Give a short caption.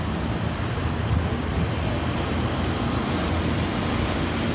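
Steady outdoor rumble of distant city traffic, with wind buffeting the microphone.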